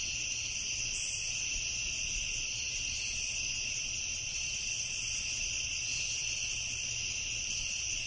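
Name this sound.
crickets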